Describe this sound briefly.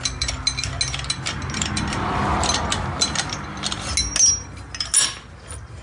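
Ratchet clicking and clinking metal as a screw-type brake caliper piston compressor is wound in, pushing the pistons of a rear disc brake caliper back into their bores. Irregular clicks throughout.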